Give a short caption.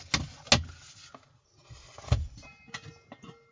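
Dishes, cookware and utensils being handled during meal preparation: irregular clinks, knocks and scrapes with short pauses between them.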